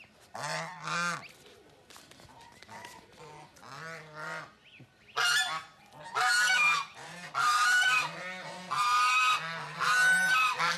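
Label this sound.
goose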